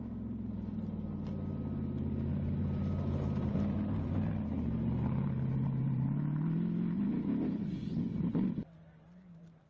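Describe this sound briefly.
Cross-country rally cars, among them a Toyota Hilux, accelerating hard on gravel with engines revving up and down as they pass. Three separate passes, each breaking off suddenly into the next.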